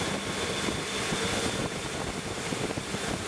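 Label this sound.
boat engine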